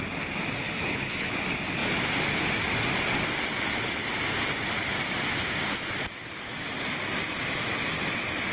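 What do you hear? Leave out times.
Loud, steady rush of whitewater pouring over a waterfall and down a rocky creek, heard up close.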